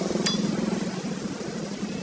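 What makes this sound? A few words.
motor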